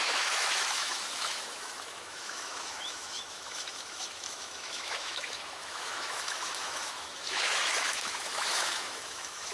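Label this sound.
waves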